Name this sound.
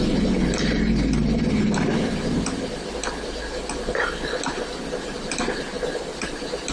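ticking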